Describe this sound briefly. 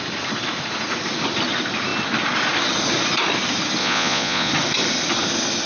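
Narrow-gauge steam train.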